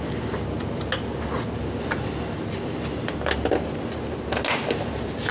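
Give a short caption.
Plastic push-type retainer clips being pressed and locked into the plastic radiator support cover.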